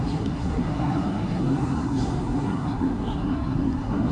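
Steady low hum with a constant tone, over which small birds give short, high, falling chirps about once a second.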